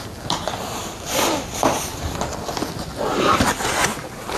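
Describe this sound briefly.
Cardboard mailing box being handled and folded shut on a table: irregular scraping and rustling of cardboard, with a few sharp knocks.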